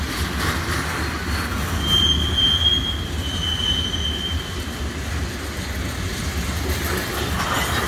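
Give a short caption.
Covered hopper cars of a Canpotex potash freight train rolling past, with a steady low rumble of wheels on rail. Several short, high-pitched wheel squeals come through along the way.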